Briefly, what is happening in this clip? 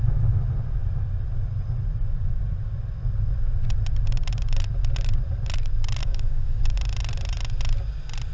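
Car driving: a steady low rumble of engine and road noise.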